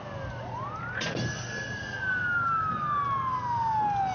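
Emergency vehicle siren wailing: its pitch falls, sweeps sharply up about half a second in, then falls slowly again. A single sharp knock sounds just after a second in.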